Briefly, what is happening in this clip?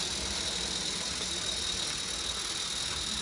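Small live-steam model locomotive running along a garden railway, its steam giving a steady high hiss.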